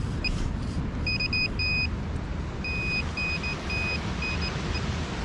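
Metal detector beeping on a metal target in the sand: short beeps at one steady pitch, some clipped and some held about half a second, in irregular groups. A steady low rumble runs underneath.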